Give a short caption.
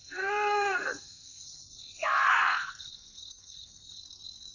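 Crickets chirring steadily as a high, even drone.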